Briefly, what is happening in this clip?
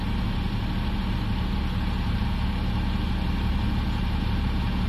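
Refuse collection lorry's diesel engine running at idle.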